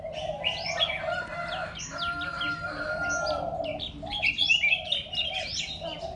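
Several birds chirping and calling over one another: many short rising and falling chirps and whistles, over a lower, steady warbling call.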